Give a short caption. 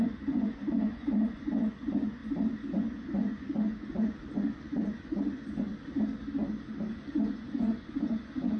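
Fetal heart monitor sounding the unborn baby's heartbeat.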